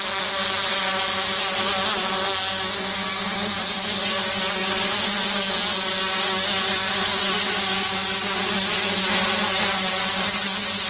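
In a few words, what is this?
drone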